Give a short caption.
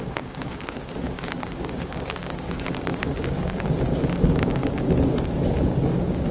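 Steady rain with single drops ticking on a surface.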